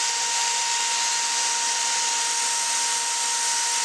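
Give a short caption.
Light clicks and knocks of hands handling a drill chuck and a metal shaft.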